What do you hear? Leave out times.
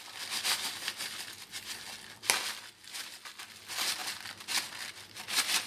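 A paper pouch of granola crinkling and crackling as it is tipped and shaken over a bowl, pouring granola out.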